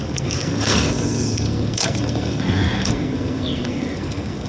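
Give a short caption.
Water trickling and dripping beside a canoe.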